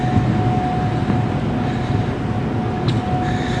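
Steady low hum and hiss of background room noise, with a faint steady high whine running through it.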